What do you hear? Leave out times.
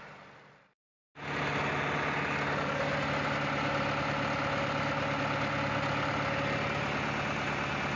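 Farm tractor engine running steadily.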